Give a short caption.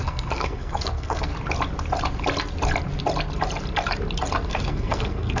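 German Shorthaired Pointer lapping water from a stainless steel bowl, with rapid, sharp splashy laps.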